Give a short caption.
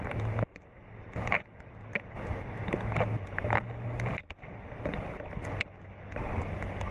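Steady rain falling on a driveway and parked car, with irregular sharp taps of raindrops striking the camera and a low rumble of wind on the microphone.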